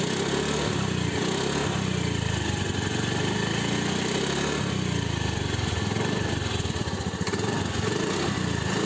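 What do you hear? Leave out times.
Honda Dio scooter's single-cylinder four-stroke engine running, heard at its original exhaust muffler.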